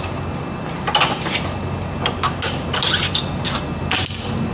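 Metal rifle parts and tools clinking and knocking as they are handled at a bench vise: a string of sharp clicks and clanks, the loudest near the end with a brief metallic ring.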